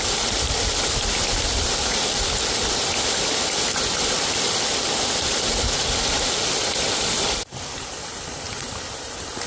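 Battered onion rings deep-frying in hot oil in a cast-iron pot: a dense, steady sizzle with small pops, turning quieter about seven seconds in.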